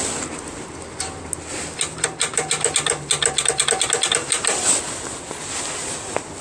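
A rapid run of about twenty sharp metallic clicks, roughly eight a second, lasting about three seconds, as the throttle and governor linkage on the Tecumseh snowblower engine's carburetor is worked by hand.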